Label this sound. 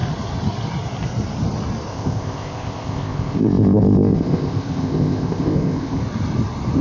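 wind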